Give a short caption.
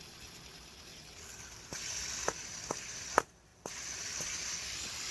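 Fidget spinner whirring on its bearing as it spins between the fingers, a steady soft hiss.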